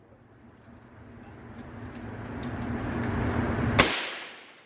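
Two handgun shots about a second apart near the end, each a sharp crack with a ringing tail in the reverberant indoor range, over a low steady hum that grows louder before them.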